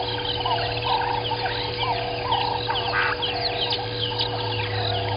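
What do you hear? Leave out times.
Outdoor bird chorus.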